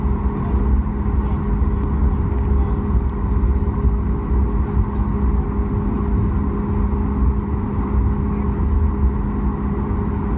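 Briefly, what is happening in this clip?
Cabin sound of a Boeing 737 MAX 8 taxiing: its CFM LEAP-1B engines at low taxi power give a steady hum over a low rumble, heard from a seat beside the engine.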